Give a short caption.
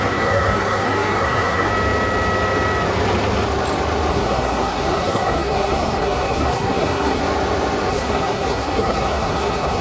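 Surface grinder running, its wheel grinding a flat on a workpiece set on a sine plate, under flood coolant.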